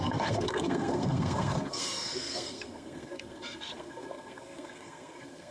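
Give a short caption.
Scuba breathing underwater through a regulator.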